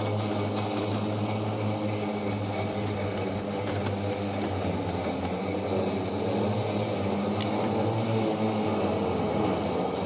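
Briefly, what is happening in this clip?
EGO 52-inch battery-powered riding mower's electric motors running with a steady hum as it cuts tall grass.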